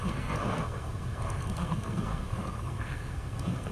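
Conventional casting reel being cranked while reeling in a hooked channel catfish, over a steady low rumble.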